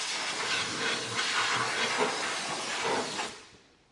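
Compressed-air blow gun hissing as it blows grit off a newly installed cylinder sleeve and the engine block top; the air cuts off about three and a half seconds in.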